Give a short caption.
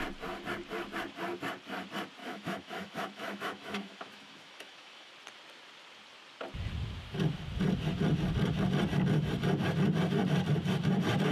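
Handsaw cutting through wooden form stakes in quick, steady back-and-forth strokes. The sawing comes in several runs with short pauses between them.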